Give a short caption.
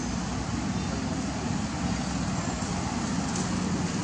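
Steady outdoor background rumble with no distinct events, of the kind distant road traffic makes.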